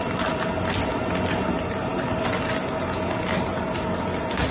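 Thin plastic protective film crackling in irregular light clicks as it is peeled off a 3D printer's flexible build plate and crumpled in the hands.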